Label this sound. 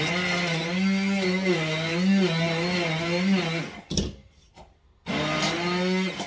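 food chopper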